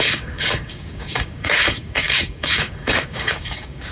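A deck of tarot cards being handled: a string of faint, irregular snaps and rustles of card stock as cards are shuffled and drawn.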